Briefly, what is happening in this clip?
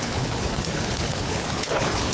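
Wood campfire crackling, with a steady hiss and frequent sharp pops and snaps.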